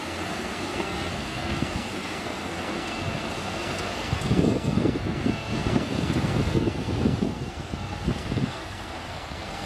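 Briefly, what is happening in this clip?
Diesel engine of a heavy tipper truck running as the truck drives slowly over rough dirt ground.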